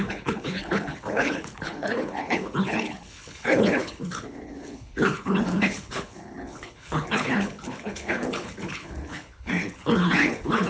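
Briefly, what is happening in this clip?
Norfolk terriers, a mother and her puppies, growling and yipping as they play-fight: a busy run of short growls and yaps in quick, irregular bursts.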